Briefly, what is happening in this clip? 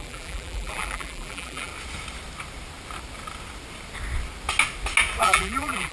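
Paintball fire.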